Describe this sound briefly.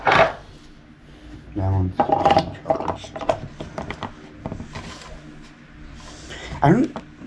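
Handling noise from a camera being picked up, moved and set down.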